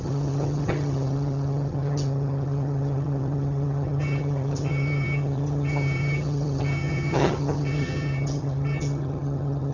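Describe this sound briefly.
Interior of an Enviro 200 Dart single-deck bus standing with its engine running as a steady low hum.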